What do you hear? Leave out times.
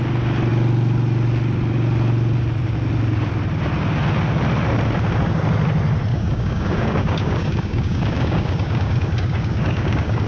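Harley-Davidson V-twin with Vance & Hines short pipes running under way, heard from a helmet-mounted camera.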